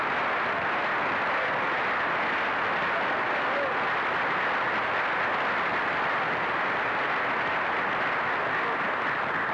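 Studio audience applauding steadily, a dense unbroken clapping that welcomes a comedian's entrance onto the stage.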